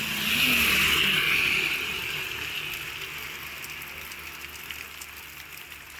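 A motor scooter passes close on a wet road: its engine and tyre hiss swell about a second in, then fade away under steady rain hiss.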